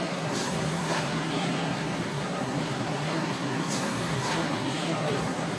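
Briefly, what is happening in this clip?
SPS Technoscreen sheet-fed screen printing press running, with a steady hum.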